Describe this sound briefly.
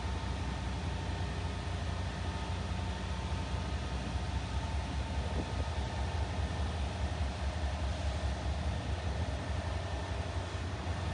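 A CSX freight train rolling by.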